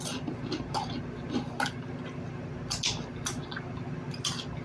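A man chewing food close to the microphone, with a handful of faint, sharp wet mouth clicks and smacks spread through the chewing.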